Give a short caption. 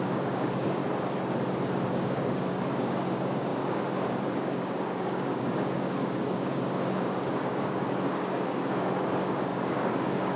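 Motorboat engine running steadily while the boat is underway, a constant hum under the rush of water and wind past the hull.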